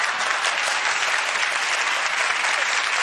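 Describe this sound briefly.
Studio audience applauding: dense, steady clapping that holds loud throughout.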